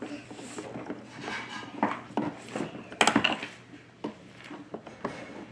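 Plastic toy car parts and toy tools clicking and clattering as the pieces are handled and fitted together, with one sharper click a little past the middle.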